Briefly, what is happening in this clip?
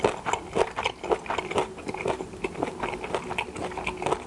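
Close-miked chewing of pressed pork slices and seasoned dried radish strips: a continuous run of quick, crunchy, wet mouth clicks and smacks.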